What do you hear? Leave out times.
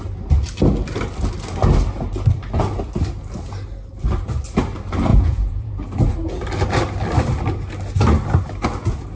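Irregular knocks and clunks without speech.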